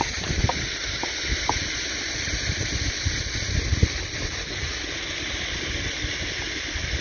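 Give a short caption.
Shallow stream running steadily, with wind buffeting the microphone and a few light clicks of stones underfoot.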